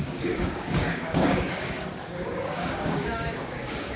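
A boxing glove landing a punch during sparring: one sharp thud about one and a half seconds in.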